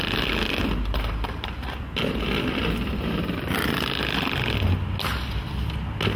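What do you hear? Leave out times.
Aggressive inline skates rolling on hard ground, with scraping stretches of grinds and several sharp clacks of take-offs and landings.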